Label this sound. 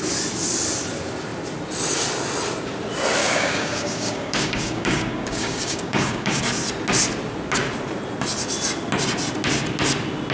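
chalk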